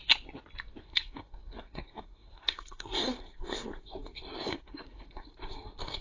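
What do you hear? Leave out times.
A person chewing and biting food close to the microphone, with many short mouth clicks and a few louder crunching bites.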